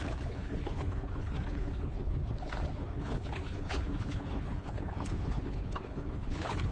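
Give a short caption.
Boat engine running steadily, a low even hum, with scattered short knocks and splashes of water over it.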